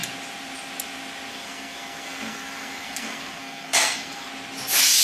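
Small clicks of metal parts being handled while the valve cap and bushings go back onto a Jupiter-5 coil-over shock, with a sharper click about three and a half seconds in, over a steady background hum. A loud hiss starts near the end.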